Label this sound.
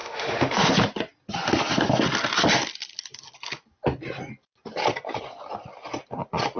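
packaging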